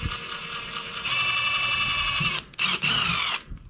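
Cordless drill spinning a 1/8-inch bit through a plastic steering-column cover to bore a pilot hole: a steady motor whine that gets louder about a second in, stops, then runs once more briefly near the end.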